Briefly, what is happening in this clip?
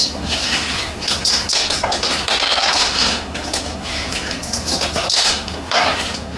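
Hands splashing and sloshing water in a bowl, in irregular bursts with sharp splashes and drips.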